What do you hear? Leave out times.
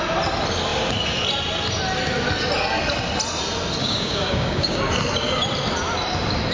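Basketball game in an echoing gym: a ball bouncing on the hardwood court amid players' and spectators' voices.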